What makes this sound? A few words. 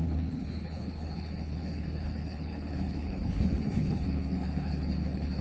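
diesel truck engine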